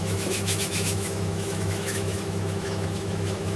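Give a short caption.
Steady low hum, like a kitchen appliance or fan.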